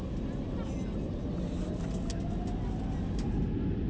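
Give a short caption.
Airbus A320's jet engines heard from inside the cabin, humming steadily at low power while the aircraft taxis onto the runway.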